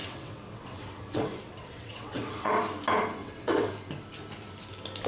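Wooden spatula scraping and knocking against a nonstick frying pan as a thick mashed-potato masala is stirred and pressed. It comes as a handful of short strokes about a second apart, loudest in the middle.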